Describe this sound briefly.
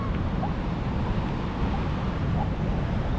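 Wind buffeting the microphone over the steady wash of surf on a beach.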